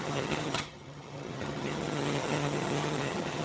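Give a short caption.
Running noise heard from inside a moving Kotoden commuter train car: the steady rumble and rattle of wheels on the track.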